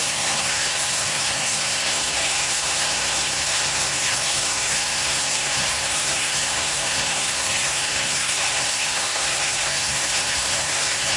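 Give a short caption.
Hand-held electric mixer running steadily with its whisk in a glass bowl, beating eggs and sugar until they turn pale and foamy.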